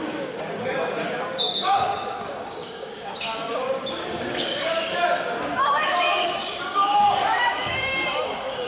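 Basketball bouncing on a sports-hall floor with repeated sharp thuds, sneakers squeaking on the court through the second half, and players' voices calling out, all echoing in a large hall.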